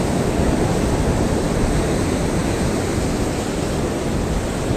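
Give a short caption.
Rough-sea surf breaking on a sandy beach: a steady wash of waves, with wind buffeting the microphone.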